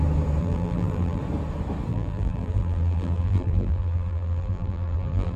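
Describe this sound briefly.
KiHa 40 diesel railcar's engine running as the railcar pulls away.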